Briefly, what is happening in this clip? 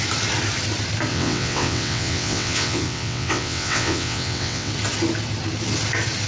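Potato batons frying in spiced oil in a wok, sizzling steadily, with a spatula scraping and knocking against the pan as they are stirred.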